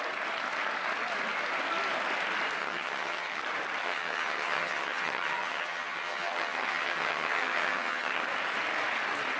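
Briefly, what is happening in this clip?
Large audience applauding steadily after a stage dance.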